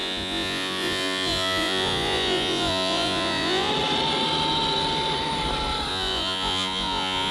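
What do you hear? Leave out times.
Rlaarlo MK-07 1/7-scale RC crawler's electric motor and geared drivetrain whining as it crawls up a hill.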